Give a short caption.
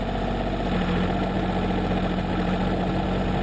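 John Deere 770 compact tractor's three-cylinder diesel engine running steadily at an even pitch while the tractor pushes snow with its front loader bucket.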